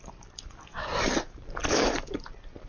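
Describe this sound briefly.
Close-miked eating of spicy instant noodles.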